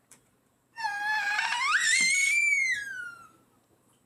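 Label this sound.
child crying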